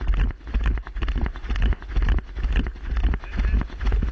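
A dog trotting on a dirt trail, heard through a GoPro in a vest mount on its back: each stride jolts the camera and gives a heavy thump, about twice a second, with lighter knocks between.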